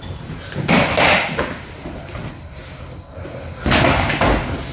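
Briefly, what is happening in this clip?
Thuds and slaps from a taekkyon sparring exchange.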